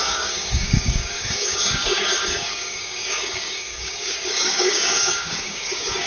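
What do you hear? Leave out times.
A flat steel plate being handled and fed between the rolls of a manual plate rolling machine, giving a few dull knocks.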